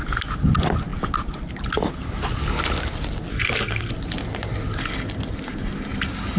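Light water sloshing from a pike stirring at the surface with a hooked bait fish in its jaws, with scattered small clicks and a few soft knocks from rod and spinning-reel handling.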